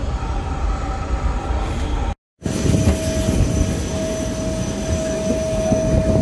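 A vehicle engine hums steadily, heard from inside its cabin. After a sudden cut about two seconds in, a parked Airbus A350-1000 gives a steady high whine over a low rumble.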